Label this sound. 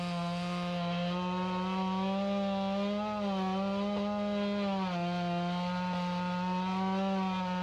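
chainsaw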